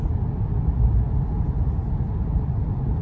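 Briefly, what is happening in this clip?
Steady low rumble of the MTR Vibrant Express (CRH380A-based) high-speed train running, heard inside the passenger cabin.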